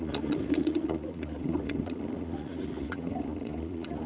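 Outboard motor running steadily at low trolling speed, a low hum with scattered light clicks over it.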